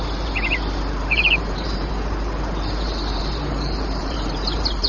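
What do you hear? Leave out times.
Cicada chorus.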